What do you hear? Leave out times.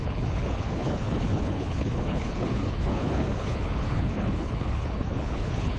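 Steady wind rush buffeting the microphone of a GoPro mounted on a fat bike, with the tyre running over packed snow, as the bike rides fast down a snow-covered ski slope.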